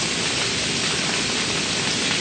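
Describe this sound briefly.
A steady, even hiss of noise.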